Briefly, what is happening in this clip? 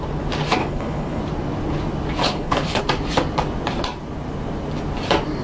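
Tarot cards being shuffled and handled: a series of sharp card slaps and taps.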